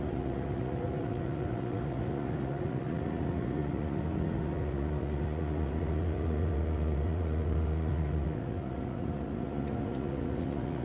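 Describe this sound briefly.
Scania K230UB bus's five-cylinder diesel engine and ZF automatic gearbox heard from inside the saloon while under way.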